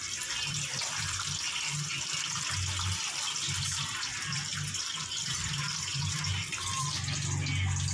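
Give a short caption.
Gasoline pouring steadily from a plastic bottle through a funnel into a motorcycle's fuel tank, filling the tank. A low hum comes and goes underneath.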